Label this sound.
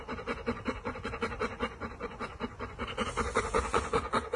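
dog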